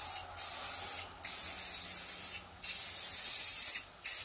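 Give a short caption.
Aerosol spray-paint can spraying a coat onto a truck sun visor in repeated hissing passes.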